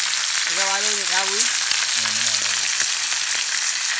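Whole tilapia frying in a pan of hot oil over a wood fire: a steady, loud sizzle.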